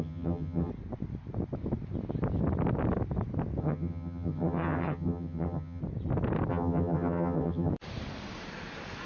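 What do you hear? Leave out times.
Wind buffeting a phone's microphone in gusts, a loud low rumble that swells and drops.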